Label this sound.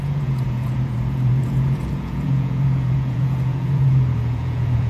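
humming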